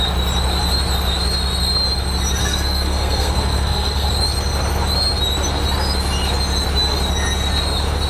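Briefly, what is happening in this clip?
Crawler bulldozer at work: its diesel engine drones steadily under a continuous high-pitched squeal from its steel tracks.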